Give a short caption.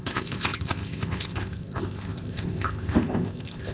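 Water lapping and sloshing against the hull of a small boat, with scattered small clicks and knocks.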